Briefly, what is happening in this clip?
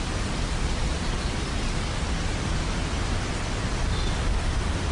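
Static hiss, like an old television between channels.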